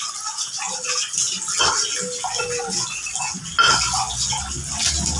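Stone pestle crushing and grinding chillies and shallots in a stone mortar (cobek): irregular scraping and small knocks of stone on stone, with one sharp knock a little under four seconds in.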